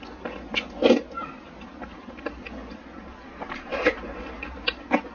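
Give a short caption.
Close-up mouth sounds of a person eating a milky dessert soup from a spoon.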